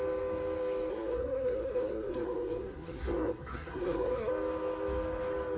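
Steam locomotive No. 111's chime whistle blowing a chord of several notes at once in long blasts. About two and a half seconds in it breaks off briefly for a short toot, then sounds again and holds.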